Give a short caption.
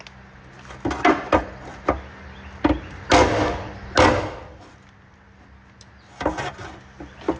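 Hammer strikes on a stamped-steel oil pan's bolt flange, body-working the flange flat where over-tightened pan bolts pulled it up around the bolt holes. The blows come in irregular groups of a few strikes with short pauses between.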